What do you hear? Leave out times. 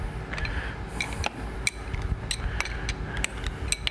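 Sharp, irregular metal clicks of a hand wrench turning the bolt of a handlebar-grip extractor tool, working a heated grip off the handlebar, over a steady low hum.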